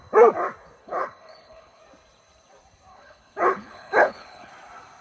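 Hunting dogs barking in short sharp barks: four in quick succession, then a pause, then two more about three and a half seconds in.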